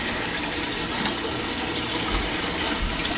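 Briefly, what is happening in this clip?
Water splashing and churning in an aquarium.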